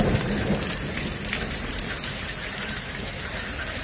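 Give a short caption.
Rain falling steadily during a thunderstorm.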